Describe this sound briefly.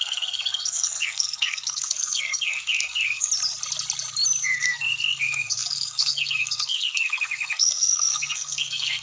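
Brown-chested jungle flycatcher (sikatan rimba dada coklat) singing a fast, varied run of chirps, whistles and sliding notes over the steady rush of a flowing stream.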